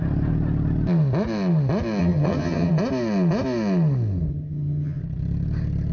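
Suzuki GSX-R1000 inline-four idling through an Arrow aftermarket exhaust, then revved in a quick run of about six throttle blips, each rise dropping straight back, before settling back to a steady idle.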